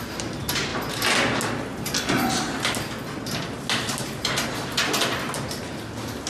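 Backpack sprayer wand spraying antiparasitic solution onto a bull's coat: short hisses of spray, with scattered sharp clicks and knocks.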